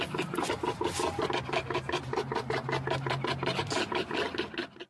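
Warthog grunting in a fast, even run of short grunts, several a second, that cuts off about five seconds in.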